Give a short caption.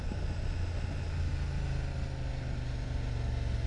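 Honda Transalp motorcycle engine running on engine braking down a steep descent, a steady low rumble.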